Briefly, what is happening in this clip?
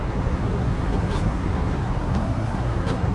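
Outdoor background noise with a steady low hum, like traffic or an engine running somewhere nearby, with a few faint clicks.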